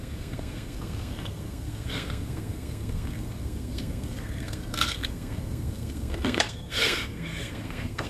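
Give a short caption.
A person chewing an Oreo sandwich cookie, with a few short crunches scattered through, over a steady low room hum.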